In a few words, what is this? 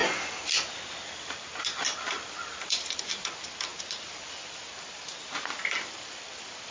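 hammer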